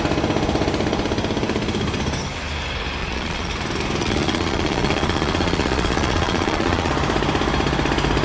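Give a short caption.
Jackhammer hammering rapidly in several long bursts, easing off briefly between them.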